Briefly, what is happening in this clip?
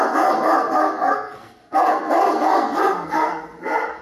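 A dog vocalizing in a run of wavering, drawn-out cries and short barks.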